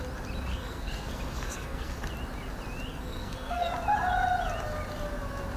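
A rooster crowing once about three and a half seconds in: a long call that rises, holds, then trails off. Short high chirps come and go throughout.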